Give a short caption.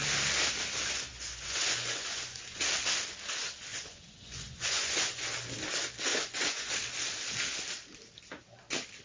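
Plastic packaging crinkling and rustling in irregular bursts as clothes in clear polybags and a plastic mailer bag are handled and opened.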